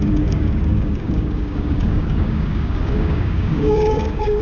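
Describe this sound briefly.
Steady wind rush over the microphone and road noise from an electric scooter riding in city traffic, with the running engines of nearby cars. A faint low hum comes and goes beneath the noise.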